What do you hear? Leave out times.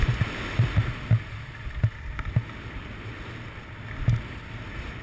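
Skis sliding and scraping over packed snow with a rushing hiss, mixed with wind rumbling and knocking on a GoPro microphone.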